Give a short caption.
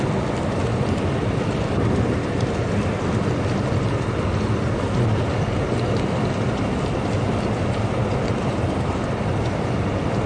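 Pork belly sizzling steadily on a griddle plate over a portable gas burner, a constant hiss with a couple of small pops.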